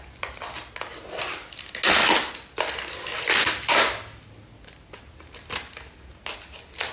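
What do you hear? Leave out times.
Crinkling and rustling of the paper and plastic packaging on a necklace card, handled and pulled open in irregular bursts.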